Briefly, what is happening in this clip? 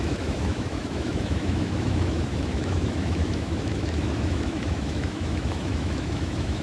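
Muddy stormwater runoff and creek water flowing steadily, under a low rumble of wind on the microphone.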